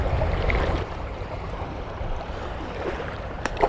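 Small waves lapping at the shore, then a short splash near the end as a bluegill is tossed back into the shallow water.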